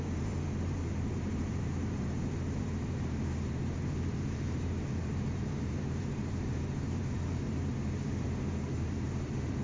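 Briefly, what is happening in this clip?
MWM 6.12 TCE six-cylinder turbodiesel of a VW 17.230 EOD bus running under way, heard from inside the passenger cabin: a steady engine drone over road noise.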